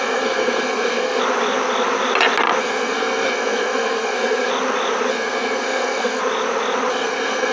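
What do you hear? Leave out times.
Honeybee colony buzzing steadily around an open hive during an inspection.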